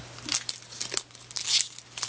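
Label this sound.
foil wrapper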